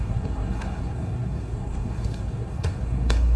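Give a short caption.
A machete chopping at a bamboo pole: a few sharp strikes.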